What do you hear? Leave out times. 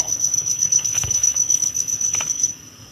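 An insect trilling steadily at a high pitch in fast pulses.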